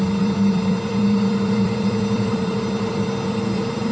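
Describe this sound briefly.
Ship's deck crane machinery humming steadily, heard from the operator's position.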